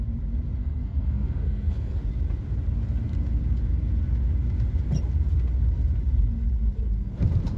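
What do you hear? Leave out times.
Camper van's engine running at low speed on a rough dirt-road descent, its pitch slowly rising and falling with the throttle.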